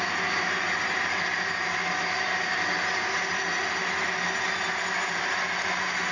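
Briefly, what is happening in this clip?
Amada HA-400W automatic horizontal band saw running under power: a steady machine hum with a high whine, holding an even level.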